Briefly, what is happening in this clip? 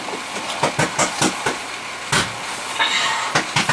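Irregular sharp little clicks and taps, about a dozen.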